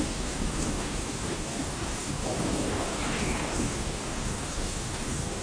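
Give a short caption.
Steady rain with rolling thunder, several deep rumbles swelling and fading.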